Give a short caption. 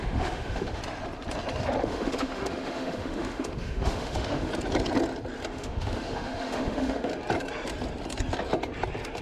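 Electric mountain bike ridden fast down a dirt trail.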